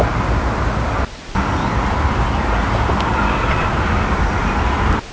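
Steady, muffled rushing noise with a low rumble, as a camera held under water in a shallow creek picks up the flowing water. It drops out briefly about a second in and fades out near the end.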